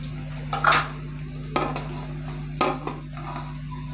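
A metal spatula clanking and scraping against a metal kadai while turning fried potato wedges: a loud clank about a second in, then two more near two and three seconds, over a steady low hum.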